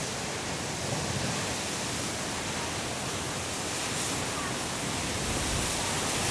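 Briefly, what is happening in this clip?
Rough sea surf with wind.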